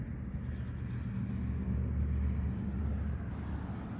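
Low rumble of a motor vehicle's engine running nearby, growing louder toward the middle and then easing off slightly.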